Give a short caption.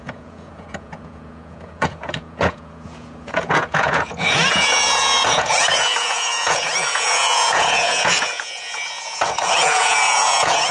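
Plastic toy concrete mixer truck: its drum turned by hand at the flywheel wheel, giving bursts of fast ratchet clicking.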